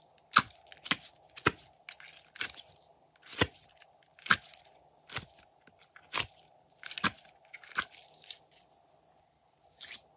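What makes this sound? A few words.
slime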